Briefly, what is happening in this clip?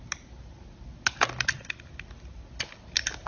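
Metal blade cutting and shaving a bar of translucent soap.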